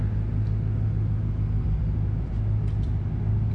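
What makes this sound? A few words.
machine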